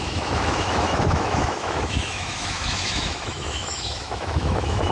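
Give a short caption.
Road traffic from the street far below: a steady hum with a few faint short high beeps.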